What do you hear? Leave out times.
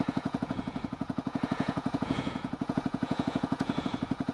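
A dirt bike pulls up close.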